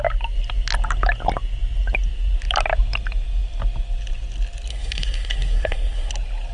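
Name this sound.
water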